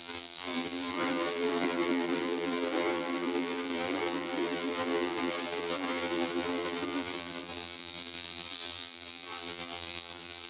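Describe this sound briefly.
A QTJ4-25D automatic concrete block making machine working through its moulding cycle.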